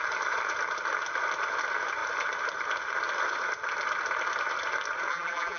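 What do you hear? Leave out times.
Theatre audience applauding.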